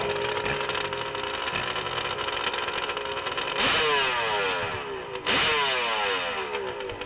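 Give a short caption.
Kawasaki 750 two-stroke triple hillclimb bike, heard from the rider's helmet.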